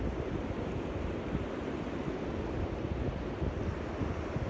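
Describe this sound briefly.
Small sea waves breaking and washing up on a beach, with wind buffeting the microphone in a steady low rumble.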